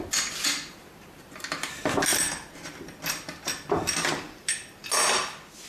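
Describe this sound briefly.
Irregular knocks and clatter of a wooden batten and a biscuit joiner being handled and set down on a wooden door panel on the workbench, while the joiner is lined up for cutting biscuit slots; the joiner's motor is not running.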